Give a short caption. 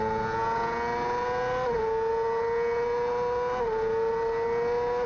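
Yamaha R6 inline-four racing engine heard continuously from on board.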